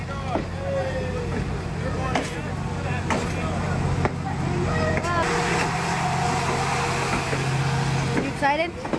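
Passenger train cars rolling slowly past close by, with a steady low hum that grows louder through the middle and then eases. People's voices are heard over it.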